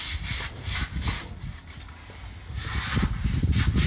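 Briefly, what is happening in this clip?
Long-handled deck brush scrubbing a wet, soapy concrete floor along the base of a wall, in brisk, rhythmic back-and-forth strokes.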